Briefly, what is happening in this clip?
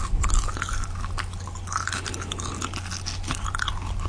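Kit Kat wafer chocolate being bitten and chewed right at the microphone: crunching and many small crackles.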